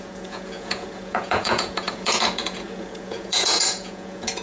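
A table knife clicking and scraping against a dish in three short clusters of sharp clicks, as butter is cut into pats.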